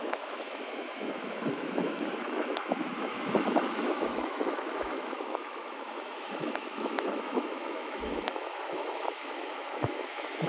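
Jet aircraft engines heard from a distance at an airport: a steady rushing noise with scattered faint crackles.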